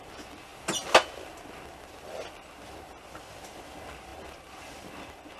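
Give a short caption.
Moving train heard from inside the carriage: a steady running rumble.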